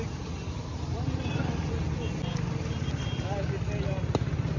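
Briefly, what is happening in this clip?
Steady low rumble of motor traffic with voices talking in the background.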